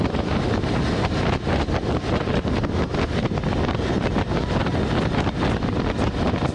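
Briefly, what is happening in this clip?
Motorcycle riding at road speed, heard as steady wind rushing over a low-mounted microphone near the front wheel, with engine and tyre noise underneath.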